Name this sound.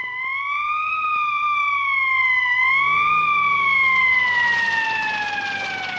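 siren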